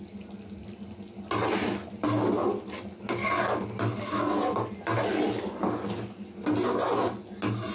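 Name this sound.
ladle stirring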